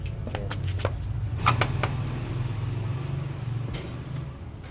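Honda Click V2 scooter's single-cylinder engine idling through a newly fitted JVT V3 adjustable aftermarket exhaust, a steady low putter that fades near the end. Several sharp metallic clicks and clanks of tools or parts sound over it.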